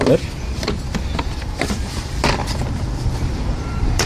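A few sharp plastic clicks and knocks as a plastic cover panel in the engine bay is unclipped and worked free, the loudest about two and a half seconds in.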